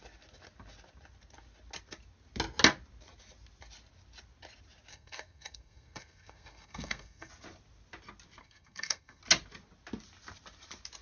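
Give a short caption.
Scissors snipping through paper in short, sharp cuts.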